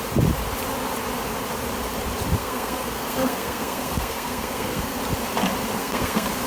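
Honey bees buzzing steadily around an open hive box, freshly shaken in from their package. Single bees fly close past every second or two, the loudest pass about half a second in.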